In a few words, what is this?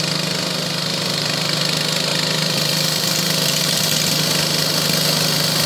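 tractor engine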